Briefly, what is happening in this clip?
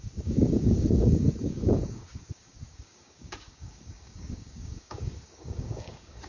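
Wind buffeting the microphone in irregular gusts, with a few sharp clicks and knocks from the car's rear seat fittings being handled.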